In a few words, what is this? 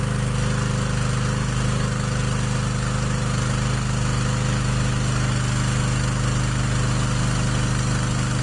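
excavator engine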